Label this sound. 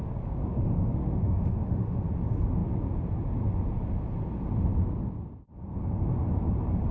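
car interior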